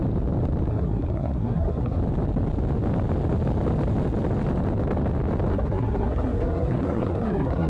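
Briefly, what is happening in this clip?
A car at track speed heard through a microphone on its rear engine-lid grille: heavy wind buffeting with the car's running noise mixed in, a steady, dense rumble.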